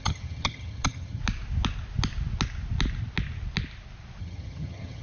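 Short-handled steel sledgehammer striking a wooden stake, driving it into the ground: about ten even blows, roughly two and a half a second, stopping about four seconds in.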